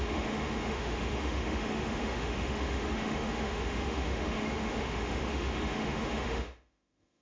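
Test noise from the REW signal generator played through the home-theatre loudspeakers as the test signal for a room frequency-response measurement. It runs steadily and loud, heaviest in the bass, then cuts off suddenly about six and a half seconds in.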